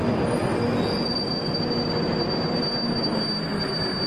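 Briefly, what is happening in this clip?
London Underground 1995 Stock tube train running into a tunnel platform, a loud steady rumble as it slows.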